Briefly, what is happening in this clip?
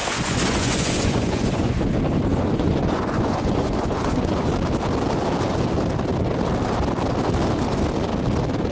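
Wind blowing across the camera microphone: a loud, continuous rumbling rush that swells and eases in gusts.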